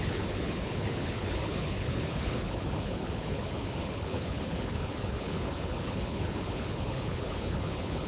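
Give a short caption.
Whitewater rushing over and between boulders in a river cascade, a loud, steady rush of water that doesn't change.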